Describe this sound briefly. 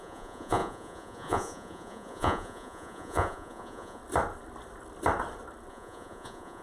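Chef's knife slicing through a head of napa cabbage onto a wooden cutting board.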